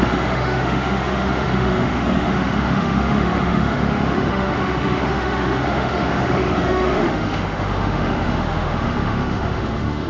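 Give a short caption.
Kubota M6040SU tractor's diesel engine working under load as it drags its rotary tiller through flooded paddy mud, the engine note rising and falling a few times as the revs change.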